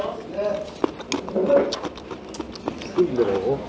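Metal spoon and chopsticks clinking against bowls of soup as people eat: a few sharp, short clinks. Quieter voices talking underneath.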